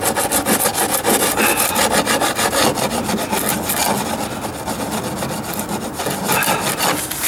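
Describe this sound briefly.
Hand sanding the edge of a weathered wooden deck stair tread with the contoured side of a sanding block, in rapid back-and-forth scratchy rubbing strokes with a couple of brief pauses. It is surface prep, knocking back rough wood and loose paint before priming.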